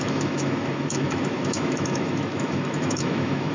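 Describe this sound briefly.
Typing on a computer keyboard: faint, irregular key clicks in uneven runs.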